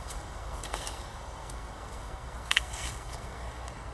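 Low, steady rumble of wind on the microphone in woodland, with a few soft scuffs and rustles. A sharp double click about two-thirds of the way through is the loudest sound.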